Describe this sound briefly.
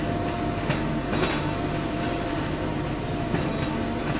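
Excavator's diesel engine running steadily.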